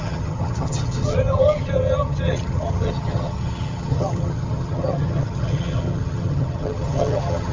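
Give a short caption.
A steady low engine drone.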